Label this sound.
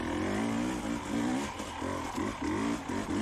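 dirt bike engine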